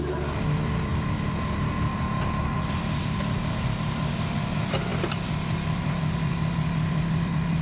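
Compressed air hissing through a tyre changer's inflation hose into a newly mounted low-profile tyre, over a steady low hum of shop machinery; the hiss starts about two and a half seconds in.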